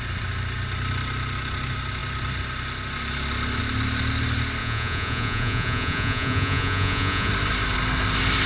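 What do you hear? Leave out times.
Motorcycle engine running while riding, its revs rising and falling repeatedly, over a steady rushing noise of wind on the mounted camera.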